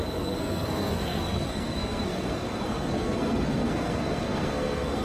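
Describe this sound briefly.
Danhai Light Rail tram running along an elevated viaduct: a steady rumble of wheels on rail that grows a little louder as it passes, with a faint thin high tone above it.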